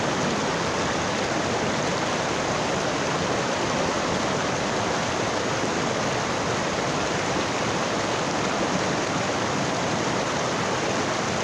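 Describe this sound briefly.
Mountain stream rushing steadily over and between granite boulders, a constant even roar of rapids.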